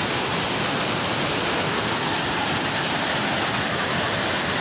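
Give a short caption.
Steady, even rush of a waterfall's white water pouring over rocks.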